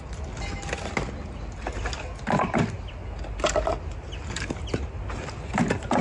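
Pieces of firewood knocking against each other as they are handled. There are three short clatters a second or two apart, each of two or three hard knocks.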